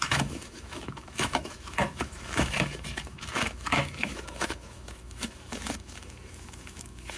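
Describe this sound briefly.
Fluffy shaving-cream slime being squeezed and kneaded by hand, giving irregular crackling clicks and snaps.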